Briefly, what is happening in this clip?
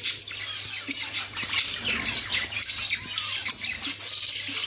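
Caged budgerigars and lovebirds chirping and chattering constantly in rapid, high, sharp calls.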